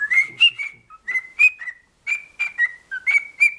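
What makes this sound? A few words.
cockatiel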